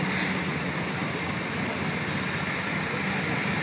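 Slow-moving road vehicles passing close by: a steady engine rumble with a low hum, as a fire engine draws near behind a passenger car.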